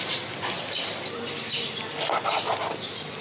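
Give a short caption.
Large kitchen knife chopping pineapple, and later tomato, on a wooden cutting board.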